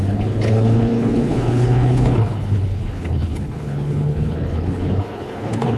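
Nissan Juke's turbocharged engine heard from inside the cabin while driving, rising in revs under acceleration, dropping about two seconds in, then pulling up again and easing off near the end.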